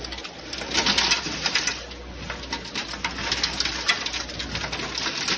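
Live crawfish clattering and scrabbling on a metal sorting table as a load slides down into a basket: a dense run of small clicks and rattles over a steady low hum.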